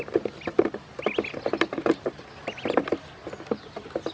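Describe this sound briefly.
A group of ducklings feeding from a hard plastic tray: rapid tapping and clicking of their bills against the plastic as they peck up food, with short peeps here and there.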